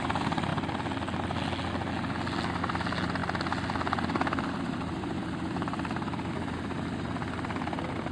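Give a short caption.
Light two-bladed helicopters hovering and lifting off close by: a continuous rotor chop and engine sound that swells and fades as they move.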